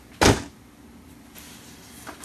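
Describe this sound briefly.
Kustom Club Kasino amp head being opened.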